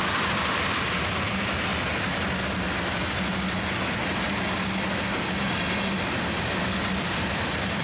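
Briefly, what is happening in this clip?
Norfolk Southern manifest freight train rolling past, a loud, steady run of rail cars over the track.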